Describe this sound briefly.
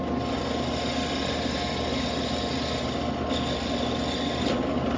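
Benchtop drill press running with a steady hum while its bit bores through small wooden wheel pieces.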